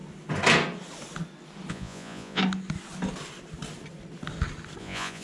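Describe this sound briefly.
Metal hand tools working on the underside of a tractor: a spanner clinking against bolts and metal parts, heard as irregular clicks and knocks with a few louder clatters.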